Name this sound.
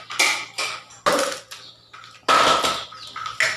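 chewing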